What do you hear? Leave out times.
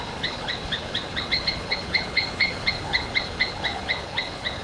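Palm squirrel chirping.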